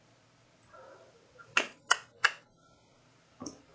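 Computer keyboard keystrokes: three sharp clicks about a third of a second apart near the middle, then one softer click near the end.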